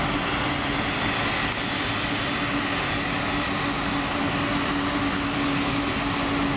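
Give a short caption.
Boeing 747 freighter's jet engines running at taxi power: a loud, even rush with a steady low hum that holds unchanged throughout.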